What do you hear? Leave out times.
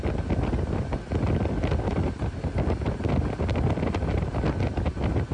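Cabin noise of an SETC AC sleeper coach at highway speed: steady engine and road noise, with frequent rattles and knocks from the bus body.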